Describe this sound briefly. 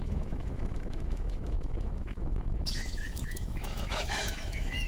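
Volcanic eruption rumbling, deep and loud.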